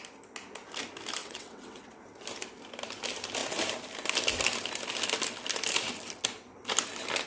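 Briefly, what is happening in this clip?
Crinkling of a plastic snack packet being shaken as roasted masala chana pour out of it, with the dry chickpeas clicking into a glass bowl.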